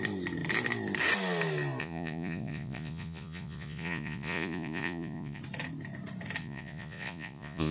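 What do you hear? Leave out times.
Yamaha RD350's two-stroke parallel-twin engine revved again and again, each blip rising and falling in pitch.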